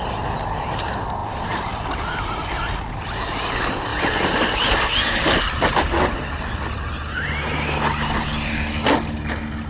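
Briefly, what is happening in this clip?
Traxxas Slash 2WD RC truck's Castle 5600kv brushless motor whining up and down as it drives over loose dirt.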